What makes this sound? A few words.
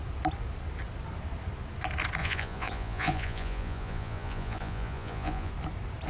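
cardinal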